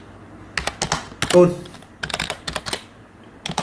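Computer keyboard being typed on: quick keystrokes in short irregular bursts as a line of text is entered.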